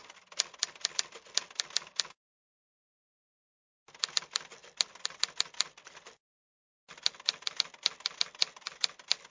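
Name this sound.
typewriter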